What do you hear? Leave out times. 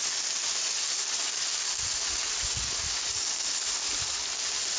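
Dry-aged T-bone steaks sizzling steadily in aluminium grill trays on a grill.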